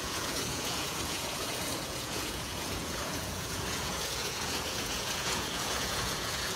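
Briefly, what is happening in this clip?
Heavy rain falling as a steady, even hiss.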